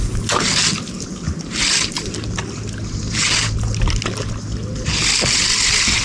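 Water washing and slapping softly against a boat's hull, in repeated washes about every second and a half, over a steady low hum.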